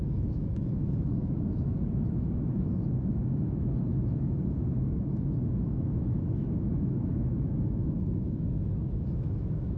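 Steady low rumble of engine and airflow noise inside the cabin of a Boeing 737 MAX 8 airliner in flight.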